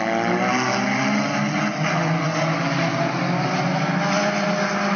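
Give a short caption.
Several dirt-track race cars running hard around the oval, their engines at high revs.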